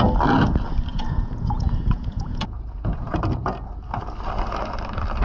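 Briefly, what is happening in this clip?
Water splashing and sloshing as a galvanized steel Spade anchor is hauled by hand up out of the water alongside a boat's hull.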